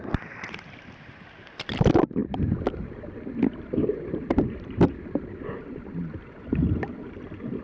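Sea water splashing and churning around a swimming baby elephant at the surface, then about two seconds in the sound turns muffled as the microphone goes under water, leaving dull knocks and gurgling surges.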